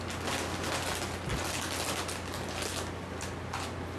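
Crackling of a bag of potato chips being handled and chips crunching, a quick run of sharp crackles for about three seconds that then thins out. A steady low hum sits underneath.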